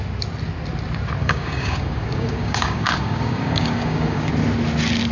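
Cats crunching dry kibble, with two sharp clicks close together about two and a half seconds in, over a steady low background rumble.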